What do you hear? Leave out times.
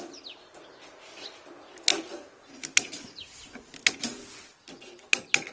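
Wire mesh and a welded rebar frame clinking and rattling as the mesh is handled and fitted into the frame: irregular sharp metal taps and clicks, some in quick clusters.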